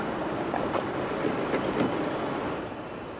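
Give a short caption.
Car at the roadside: steady vehicle and road noise with a few sharp clunks.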